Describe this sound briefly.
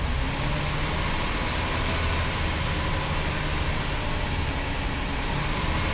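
Cummins L10 turbocharged six-cylinder diesel of a Leyland Tiger bus heard onboard while driving, with the ZF automatic gearbox. The engine note rises and falls in pitch several times, over a steady rumble of road and body noise.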